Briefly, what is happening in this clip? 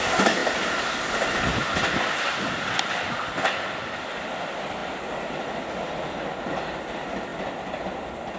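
Thunderbird limited express electric train passing through the station without stopping: a loud rush of wheels and air with clatter over the rail joints.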